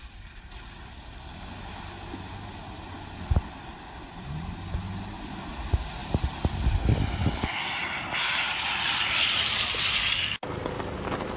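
Toyota TRD Off-Road pickup truck ploughing through a deep flooded mud hole: the engine revs up about halfway through, with heavy thuds and water and mud splashing as it pushes through, then a loud hiss of spray as it passes close by. The sound cuts off abruptly near the end, replaced by a steady hiss.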